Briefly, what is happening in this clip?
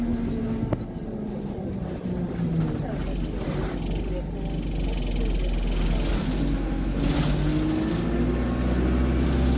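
Diesel engine and automatic gearbox of a single-deck bus heard from inside the passenger saloon.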